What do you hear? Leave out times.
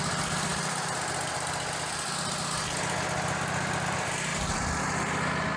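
Wood-Mizer LT15 Go sawmill's engine running steadily, with a few sharp knocks and clanks.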